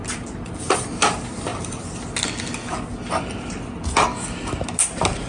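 Light metal clicks and knocks of an AR-10 upper receiver being fitted and seated onto its lower receiver: several separate clicks, the sharpest about five seconds in.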